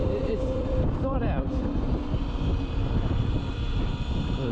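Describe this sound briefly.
Cake Kalk& electric motorcycle running along city streets: a pitched motor whine over wind and road rumble.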